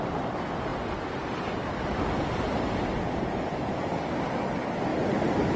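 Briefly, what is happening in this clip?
Sea surf breaking and washing up the shore, swelling and easing with each set of waves. Wind gusts rumble on the microphone a few times.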